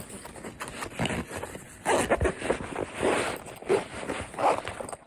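Zipper on a small soft-sided Ozark Trail camp kitchen case being drawn open in several short pulls, mostly in the second half, with the fabric case being handled.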